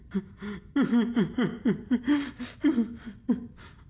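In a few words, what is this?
laughter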